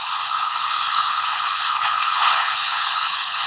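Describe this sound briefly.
Aerosol can of shaving cream spraying foam onto slime: a steady hiss, thin and lacking in bass as heard through a playback speaker.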